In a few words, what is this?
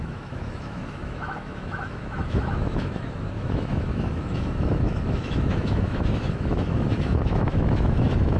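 road traffic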